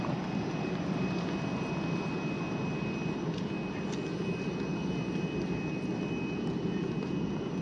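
Aircraft turbine engine running steadily: a dense rumble with a thin, high, unwavering whine above it.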